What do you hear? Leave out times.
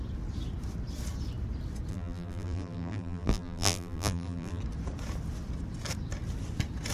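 Steel shovel blade being driven into garden soil, with scattered sharp crunches and snaps as the sharpened edge cuts through dirt and small roots, over a steady low rumble.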